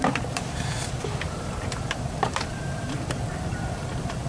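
Jars with plastic lids being handled and set down on a wooden table: a series of light knocks and clicks, the loudest about a quarter second in and two close together about two and a half seconds in.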